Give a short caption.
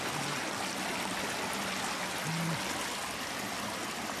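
Shallow floodwater rushing steadily over a road and churning around a wicker basket held against the current.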